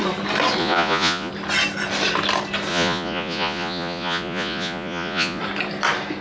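Irregular clinks and scrapes of a utensil against a plate as food is mixed and eaten, over a faint steady hum.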